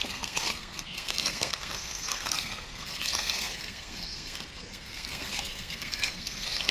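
Dry forest leaf litter rustling and crackling, with many scattered small clicks and snaps, as it is disturbed on the ground.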